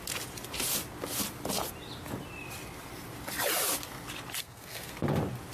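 Blue painter's masking tape being pulled off the roll and torn, with hands rubbing it down onto the masking paper: a handful of short rasping pulls and rubs, the longest and loudest about four seconds in.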